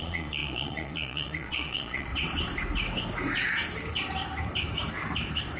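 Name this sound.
bird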